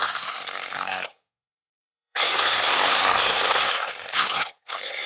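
Impact wrench hammering on an E12 bolt on a Detroit DT12 transmission's control module, in bursts: one of about two seconds, a one-second pause, another of about two and a half seconds, then short blips near the end. The bolt is stuck and will not turn, which the mechanic puts down to Loctite in its threads.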